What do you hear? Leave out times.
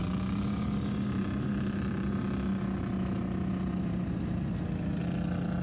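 ATV engines running.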